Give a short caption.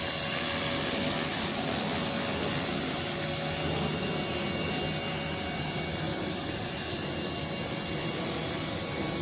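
CopterX 450 electric RC helicopter in flight: a steady high whine from its brushless motor and gears over the buzz of the spinning rotor blades.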